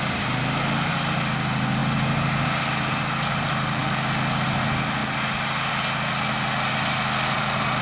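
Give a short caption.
Grillo Climber ride-on mower running steadily while its cutting deck mows long grass.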